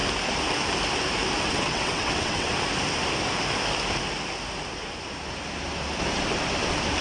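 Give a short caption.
Steady rain falling, an even hiss.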